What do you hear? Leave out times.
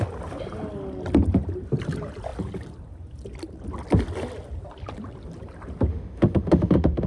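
Tandem kayak being paddled: paddle blades dipping and splashing in the water, with scattered sharp knocks through the strokes.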